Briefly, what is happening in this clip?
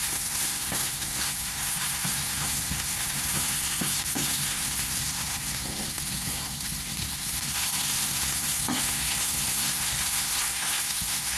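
Chicken pieces sizzling steadily in a nonstick frying pan on a butane camp stove, with occasional clicks and scrapes of silicone tongs stirring them against the pan.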